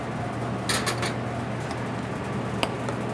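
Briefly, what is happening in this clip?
Metal spoon stirring melted butter and garlic in a ceramic ramekin, giving a few scattered light clinks and scrapes.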